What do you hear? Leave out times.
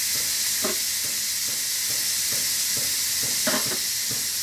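Bacon, crab meat and sausage sizzling in hot oil in a stainless steel wok, with a utensil knocking and scraping against the metal pan as the food is stirred.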